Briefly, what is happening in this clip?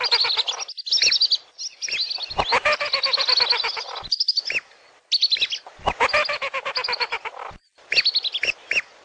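A flock of whistling ducks calling together: many high, whistled notes overlapping in bursts with short breaks. It is a lure call for drawing in wild lesser and wandering whistling ducks.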